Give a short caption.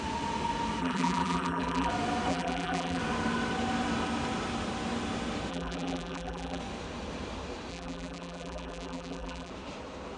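ICE electric train pulling out of the station, its traction drive whining with a pitch that rises slowly as it gathers speed over running noise.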